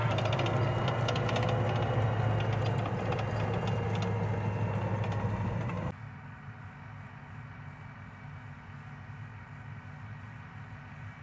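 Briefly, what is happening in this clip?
An M2 Bradley Fighting Vehicle's diesel engine running steadily with a low hum.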